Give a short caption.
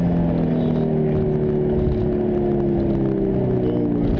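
Ferrari F430's V8 running through a Tubi cat-bypass exhaust, heard from inside the cabin while driving. Its note climbs and falls with the throttle and drops at gear changes.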